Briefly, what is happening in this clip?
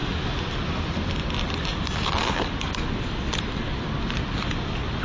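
Clear plastic clamshell food containers being handled and opened by hand.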